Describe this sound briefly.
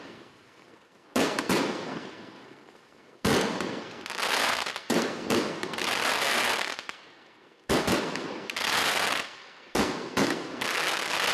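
Russkaya Pirotekhnika "Neon 36" fireworks cake (36 shots, 1.25-inch calibre) firing shot after shot.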